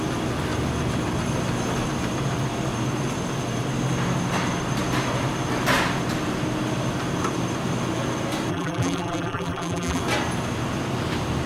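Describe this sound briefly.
Bottling-line machinery running with a steady mechanical hum and hiss, broken by a few scattered sharp clicks.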